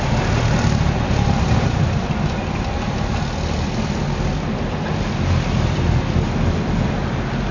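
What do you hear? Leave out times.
Sasara snowplow tram running along snow-covered rails with its rotating bamboo brooms sweeping snow, a dense rumble that slowly fades as it moves away.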